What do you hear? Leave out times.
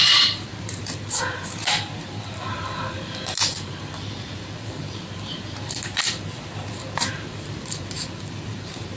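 Scissors trimming a stack of coloured and white paper: a series of sharp, irregular snips.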